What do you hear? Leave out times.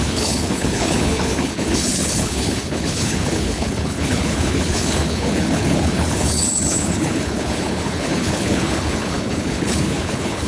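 Freight train's tank cars and covered hoppers rolling past close by.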